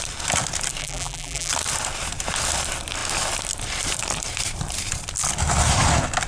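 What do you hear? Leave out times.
Fingers squeezing and crumbling handfuls of gym chalk and cornstarch: a continuous, irregular run of soft powdery crunches and crisp crackles.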